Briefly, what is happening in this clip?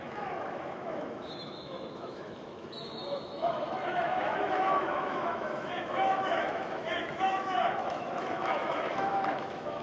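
Indistinct shouting and talking of many men, with thuds of movement, echoing in a large indoor football practice hall, as coaches and players call out during drills. Several brief high-pitched tones sound through it.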